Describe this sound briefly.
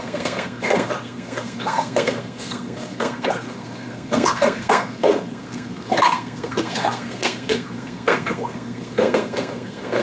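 Aquarium water splashing and slapping in quick irregular bursts as a shoal of cariba piranhas strikes at feeding pellets at the surface, with sharp clicks mixed in. A faint steady hum runs underneath.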